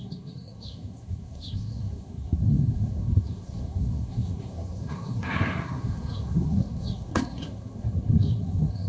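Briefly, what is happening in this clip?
Small birds chirping over and over, over a low rumble of wind and handling noise.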